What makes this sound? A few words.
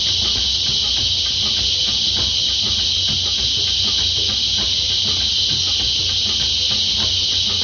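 insects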